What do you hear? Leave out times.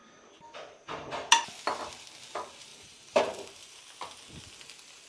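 Soaked soya chunks sizzling in a hot frying pan on a gas stove.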